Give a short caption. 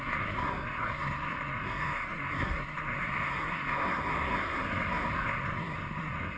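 Engine of a small motor vehicle running on a snowy trail, its pitch rising and falling again and again with the throttle.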